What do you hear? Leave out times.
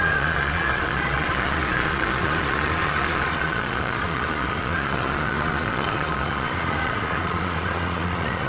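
Car engine and tyre noise heard from inside the cabin while driving at a steady speed on a paved road: a steady rumble with a faint high whine above it.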